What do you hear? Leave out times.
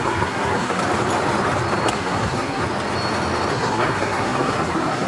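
Steady rumble and hiss of a moving vehicle: road and wind noise from riding along.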